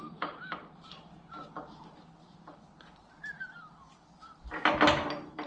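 Steel hold-down clamps and tools clinking and knocking on a milling-machine table as parts are set in place, with short wavering whistle-like tones between the knocks. The loudest clatter comes about four and a half seconds in.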